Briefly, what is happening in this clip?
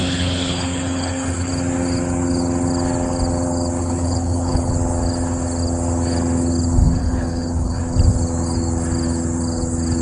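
Crickets chirping in a steady pulsing trill over a constant low mechanical hum.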